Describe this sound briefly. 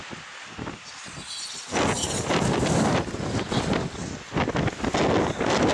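Wind buffeting the microphone in gusts.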